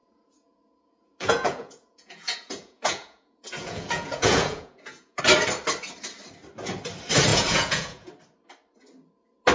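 Dishes and a frying pan being washed in a kitchen sink: clattering and scraping in irregular bursts that start after about a second and a half of quiet.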